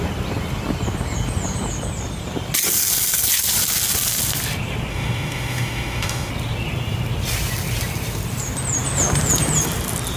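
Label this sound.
frying pan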